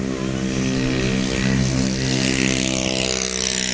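An engine running steadily, with a brighter, noisier stretch in the middle.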